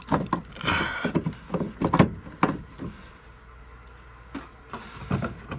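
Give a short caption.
An adjustable wrench clinking and knocking against brass compression fittings and copper pipe as the fittings are worked tighter.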